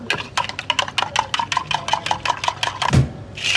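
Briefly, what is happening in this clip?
Ice rattling inside a plastic shaker cup of milk tea being shaken by hand.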